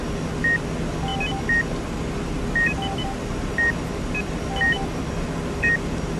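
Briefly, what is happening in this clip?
Patient heart-monitor beeping.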